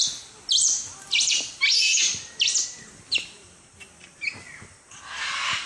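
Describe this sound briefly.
Capuchin monkeys giving a rapid run of loud, short, high-pitched squeaks and chirps.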